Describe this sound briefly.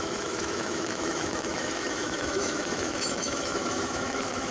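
Rain falling on an umbrella over the microphone, a dense crackle of drops.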